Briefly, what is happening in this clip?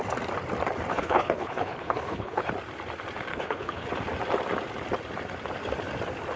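Vehicle rolling slowly over a rough dirt road covered in loose rocks: tyres crunching gravel, with irregular cracks and clicks from stones under the wheels.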